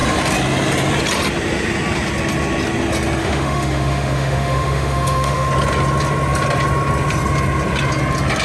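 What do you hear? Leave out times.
Diesel tractor engine working under load as it pulls a mouldboard plough through pasture soil. It grows louder as the tractor comes close.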